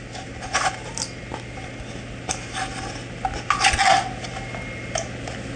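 Light clicks and scrapes of a thin-walled 3D-printed PETG plastic pot being turned and flexed in the hands, with a louder flurry of them about four seconds in.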